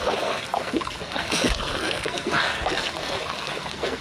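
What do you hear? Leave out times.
Water splashing and sloshing close by, irregular and churning.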